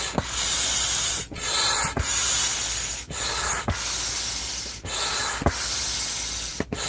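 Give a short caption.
Air pump blowing through a hose into a vinyl inflatable ATV as it fills.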